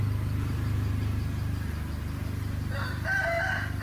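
A rooster crowing once, a call of about a second starting about three seconds in, over a steady low hum.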